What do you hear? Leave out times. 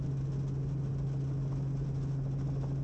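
Helicopter in flight: a steady, loud engine-and-rotor drone with a constant low hum that does not change.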